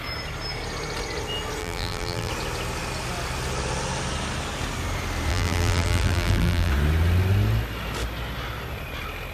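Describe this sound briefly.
Heavy diesel tractor engine running, dubbed over a toy scene.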